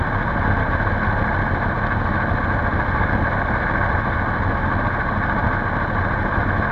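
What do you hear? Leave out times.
Polaris Sportsman 570 ATV's single-cylinder engine running steadily while riding.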